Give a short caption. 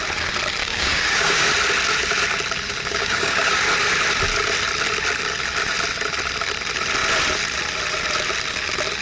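A fire hose spraying water with a loud, steady hiss, over a fire pump engine running steadily.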